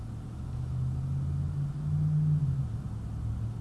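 A steady low background rumble or hum, swelling a little about two seconds in, with a single short click near the end.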